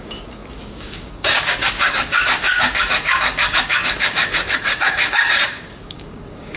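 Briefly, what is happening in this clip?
A steel mill file rasping along the cut edge of aluminum Schluter tile-edge trim, taking off its sharp burrs.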